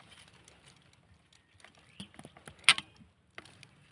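Sharp metallic clicks and small rattles from a PCP air rifle and its scope being handled, a scattered cluster with one loud click just before three seconds in and another a little after.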